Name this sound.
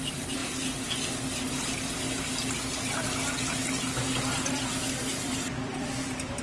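water tap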